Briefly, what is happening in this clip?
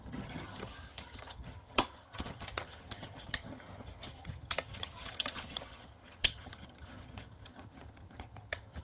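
Sheet of printed paper being folded and creased by hand into a paper airplane: irregular rustling and crinkling with many short, sharp crackles throughout.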